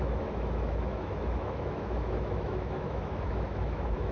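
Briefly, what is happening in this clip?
Steady low rumbling background noise.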